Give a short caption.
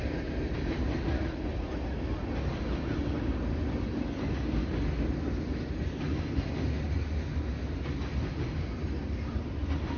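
Freight cars of a long mixed freight train rolling past: the steady rumble and clickety-clack of steel wheels on the rails.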